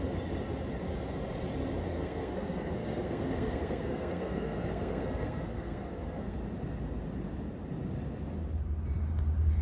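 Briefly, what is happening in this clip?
Amtrak passenger train passing at close range with a heavy low rumble.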